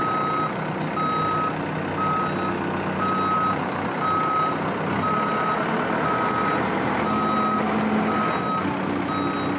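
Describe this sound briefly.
2004 JCB 214 backhoe loader's diesel engine running under throttle while the machine moves.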